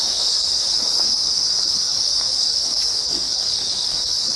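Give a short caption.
A steady, high-pitched insect chorus, an unbroken shrill drone with a few faint ticks beneath it.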